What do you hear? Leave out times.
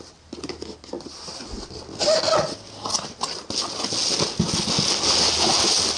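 A cardboard box being opened and unpacked by hand: a few knocks and taps on the box early on.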